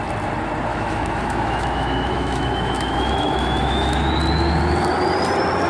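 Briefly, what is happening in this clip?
Kirovets K-700-series articulated tractor's diesel engine working hard under load as it pulls a deep-ploughing plough.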